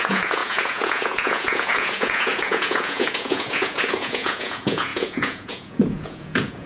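Audience applause: dense clapping that dies away about six seconds in, leaving a few scattered claps.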